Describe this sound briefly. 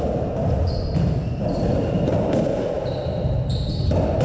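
Squash rally: the ball strikes rackets and the court walls in sharp cracks at an uneven pace, with several short high squeaks from shoes on the wooden court floor, over a steady low rumble.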